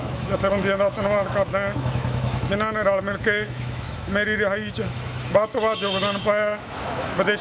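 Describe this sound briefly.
A man speaking Punjabi, over the steady low hum of an idling vehicle engine.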